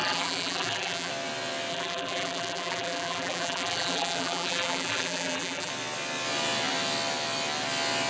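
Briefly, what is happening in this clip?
Electric dog grooming clippers running with a faint, steady hum while shaving a dog's pelt-matted coat, with a few brief swells of hiss as the blade works through the mats.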